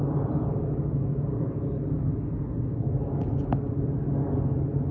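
Twin-engine jet airliner passing overhead, a steady low rumble. A few brief clicks about three and a half seconds in.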